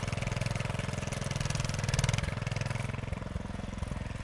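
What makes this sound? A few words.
rotavator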